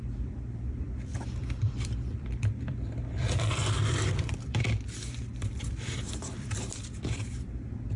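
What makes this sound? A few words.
rotary cutter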